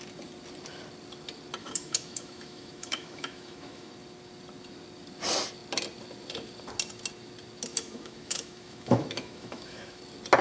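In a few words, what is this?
hand tool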